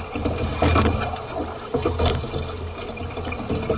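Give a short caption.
Sculling boat being rowed.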